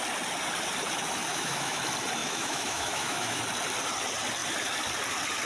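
Shallow rocky stream rushing over and between stones, a steady sound of running water.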